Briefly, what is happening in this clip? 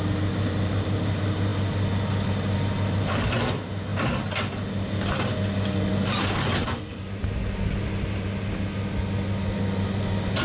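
Caterpillar 318 hydraulic excavator's diesel engine running steadily under load while it digs mud out of a creek bed, with scattered knocks and clanks from the bucket and machine.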